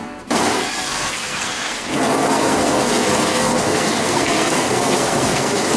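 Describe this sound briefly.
Kitchen tap water running and splashing onto blanched chicken pieces in a stainless steel pan, with the water spilling over into a stainless steel sink.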